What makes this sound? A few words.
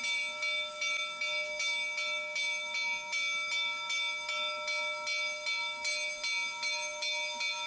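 locomotive bell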